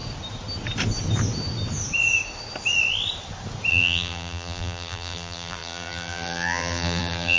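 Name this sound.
songbird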